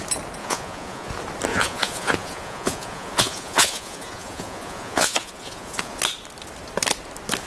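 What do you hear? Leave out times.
Fallkniven A1 fixed-blade knife chopping into a weathered dead log.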